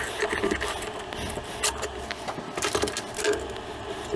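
Scattered small clicks and rustles of hands working a Cat5 network cable, pulling its plastic jacket open to get at the wires, with the sharpest click a little under three and a half seconds in.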